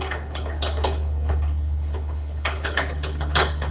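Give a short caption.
Irregular metal clicks and light rattles as a lock is worked into a 1UP USA bike rack's hitch mount.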